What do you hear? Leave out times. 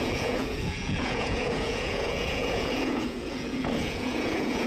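Mountain bike being ridden along a dirt trail.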